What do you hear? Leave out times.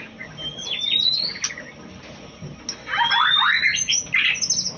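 White-rumped shamas calling.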